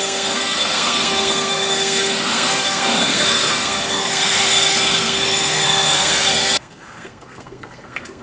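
Handheld leaf blower running steadily: a rush of air with a constant motor tone. It cuts off suddenly about six and a half seconds in, leaving only a quiet background.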